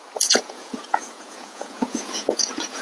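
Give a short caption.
Irregular clicks and soft knocks from a draft-cross horse being ridden at a walk: hoof falls on dirt and the rattle and creak of its saddle and tack.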